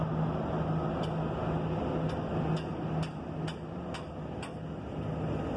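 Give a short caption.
Narrow-gauge ZDM-class diesel locomotive idling with a steady low hum.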